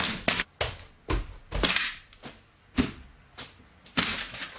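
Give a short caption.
Lettuce salad in a bowl being pecked at face-first and grabbed by hand.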